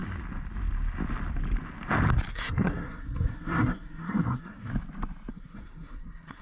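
Rustling and knocking of hands, sleeves and fly line rubbing close to a body-mounted camera's microphone as line is stripped in, with a low wind rumble. A few sharp knocks stand out about two and two and a half seconds in.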